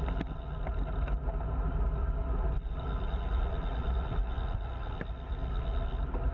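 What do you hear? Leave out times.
Steady rush of wind over the microphone of a camera mounted on a moving road bike's handlebars, with a heavy low rumble throughout.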